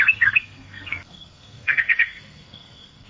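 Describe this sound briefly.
Male yellow-vented bulbul singing its rapid rolling chatter ("ropel").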